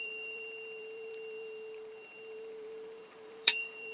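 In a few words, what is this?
tuning fork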